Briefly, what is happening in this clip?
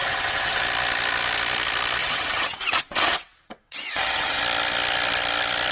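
Ryobi P239 brushless impact driver running at full speed with a 1-inch paddle bit, boring holes in a wooden board.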